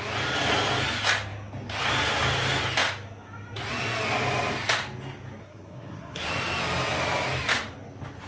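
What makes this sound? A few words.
cordless drill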